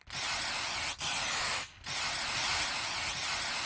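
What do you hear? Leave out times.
Aerosol spray-paint can: a quick run of rattling clicks.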